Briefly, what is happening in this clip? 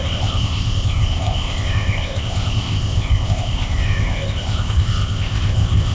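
Rural outdoor ambience: a steady high insect drone over a low wind rumble, with birds giving short falling chirps now and then.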